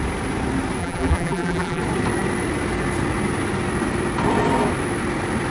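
Steady mechanical hum with a faint high whine, and a brief louder tone about four and a half seconds in.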